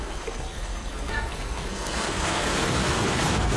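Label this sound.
wind and water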